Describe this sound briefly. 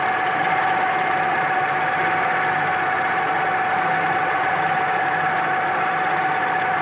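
Friction stir welding machine running steadily, a mechanical hum with a high whine over it, while its rotating tool is slowly plunged into the butted plates.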